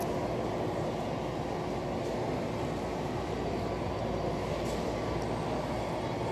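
Steady low background din of a busy food court, an even noise with no distinct voices, with a few faint clicks.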